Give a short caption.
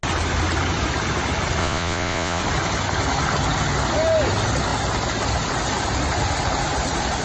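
Steady rush of water from a small garden stream running over rocks.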